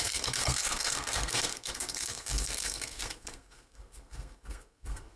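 Plastic trading card pack wrapper crinkling as it is pulled off the cards. The crackle is dense for about three seconds, then thins to a few faint clicks and rustles as the cards are handled.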